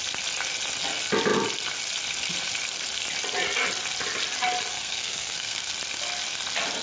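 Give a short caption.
Sliced onions frying in hot oil: a steady sizzle.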